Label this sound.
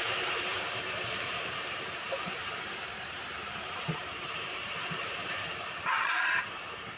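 sizzling liquid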